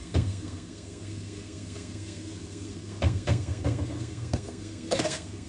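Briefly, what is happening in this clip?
Kitchen handling sounds.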